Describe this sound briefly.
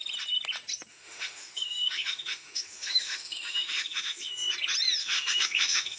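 Dense, agitated chorus of bird chirps and chatter, many calls repeating fast over one another.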